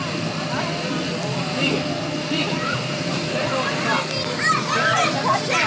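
Children shouting and squealing as they jump in an inflatable bounce house, over a steady hum from its air blower. The voices get louder and busier near the end.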